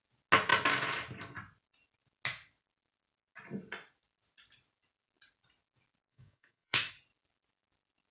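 K'nex plastic rods and connectors being handled and snapped together: about a second of clattering half a second in, then a sharp snap about two and a half seconds in, a few lighter clicks, and another sharp snap near the end.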